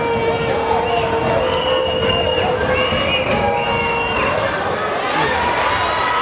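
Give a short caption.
A basketball dribbling and bouncing on a gym's hardwood floor, over the steady shouting and cheering of a crowd of spectators in the gym.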